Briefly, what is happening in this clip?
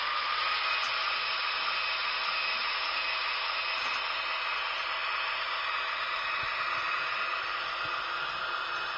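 HO scale model freight train running past close by.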